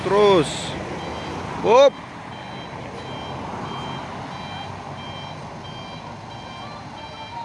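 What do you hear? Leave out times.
Mitsubishi Fuso dump truck's diesel engine running as the truck reverses slowly into position to tow.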